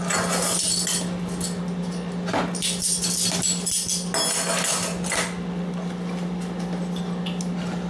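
Metal measuring spoon clinking and tapping against the baking powder tin and the mixing bowl as a teaspoon of baking powder is scooped and tipped in. A few light clinks come near the start, then a busier run of clinks and taps in the middle, over a steady low hum.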